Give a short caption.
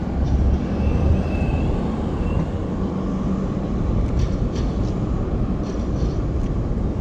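Steady low rumble of passing city vehicles.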